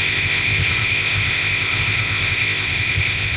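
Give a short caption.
Snowmobile engine running at a steady cruising speed, with a constant high-pitched whine over the low engine note.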